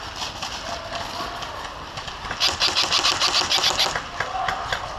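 Airsoft rifle firing a full-auto burst, a rapid string of sharp cracks at about ten shots a second lasting about a second and a half, roughly halfway through. Scattered single clicks and shots come before and after it.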